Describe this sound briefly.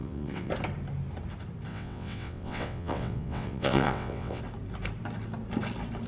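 Metal fork tossing dressed salad greens in a clear plastic clamshell container: irregular clicks and scrapes of the fork against the plastic.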